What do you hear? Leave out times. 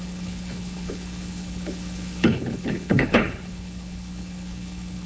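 A door being shut.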